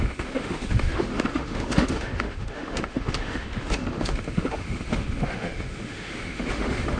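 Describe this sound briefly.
Mountain bike ridden down rocky forest singletrack.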